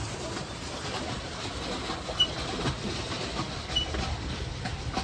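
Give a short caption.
Pedal boat's paddle wheel churning the water as it is pedalled: a steady low rumble with many small knocks. A few short high chirps sound over it.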